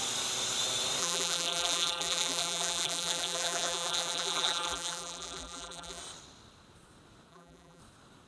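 FPV quadcopter's electric motors and propellers whining steadily with a high tone as it comes in to land, then winding down and stopping about four and a half to five and a half seconds in, leaving only a faint hiss.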